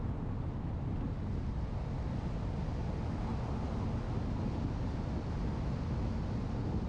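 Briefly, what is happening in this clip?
Steady low rumble of a car driving on the road, heard from a car-mounted action camera, with wind buffeting the microphone.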